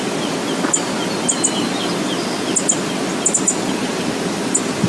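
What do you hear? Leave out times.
Steady rush of the Brooks Falls waterfall, with short high-pitched bird chirps scattered irregularly over it and a thin rapid trill in the background.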